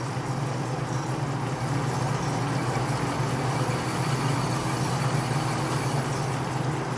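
Atlas metal lathe running steadily with a constant motor and drive hum, while a bristle brush scrubs chips off the spinning workpiece next to the parting tool.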